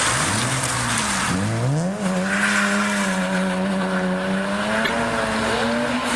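A car engine revs up twice and is then held at high, steady revs for several seconds while the tyres squeal as the car drifts.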